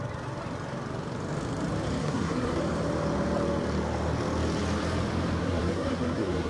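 A steady low engine rumble with a faint hum on top, growing louder about two seconds in and then holding.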